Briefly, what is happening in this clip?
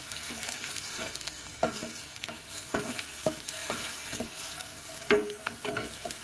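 Sliced onions sizzling in oil in a stainless steel pot, stirred with a wooden spoon that knocks against the pot in frequent sharp taps.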